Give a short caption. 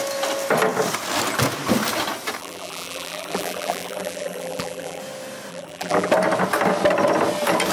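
Forklift with a Loron carton clamp attachment at work.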